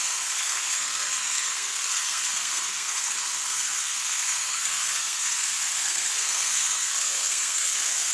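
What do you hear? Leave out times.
KATO N-scale model train running on its track: a steady high-pitched hiss of the small motor and wheels.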